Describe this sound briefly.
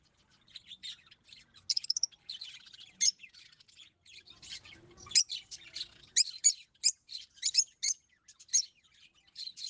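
Rosy-faced lovebirds chirping: a steady run of short, sharp, high-pitched chirps.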